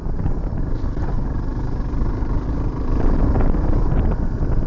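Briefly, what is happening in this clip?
Dual-sport motorcycle engine running while the bike is ridden along a rough dirt trail.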